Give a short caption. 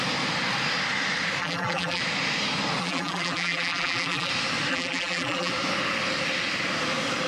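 Eurofighter Typhoon jet fighters taxiing, their twin turbofan engines running steadily at taxi power with a continuous loud jet noise.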